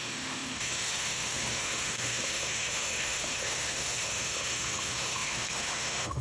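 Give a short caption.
Kitchen faucet running onto black-eyed peas in a stainless mesh colander, the water splashing through into the sink.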